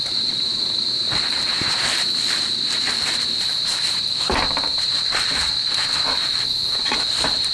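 A steady, high chorus of chirring insects, with the rustle and pat of paper towels pressed onto raw lamb to blot the blood, and a light knock on the table about four and a half seconds in.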